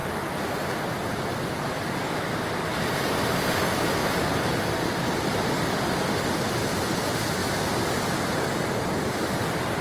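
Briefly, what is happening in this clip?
Ocean surf.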